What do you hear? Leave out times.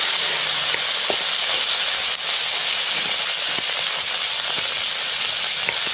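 Chopped onion and garlic frying in oil in a wok, with steady sizzling as a wooden spatula stirs and taps against the pan.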